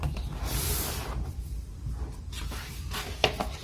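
Large glossy photobook pages being turned by hand: a soft paper swish about a second in, then a brief crisp rustle past the three-second mark.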